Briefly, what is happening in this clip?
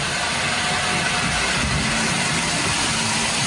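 Kato N gauge E300 Eurostar and Class 800 Azuma model trains running on their track.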